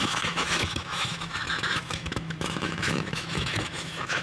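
Paper pages of a printed book being turned and leafed through by hand: a quick run of papery crackles, flicks and rustles.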